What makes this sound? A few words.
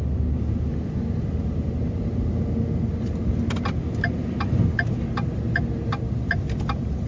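turn signal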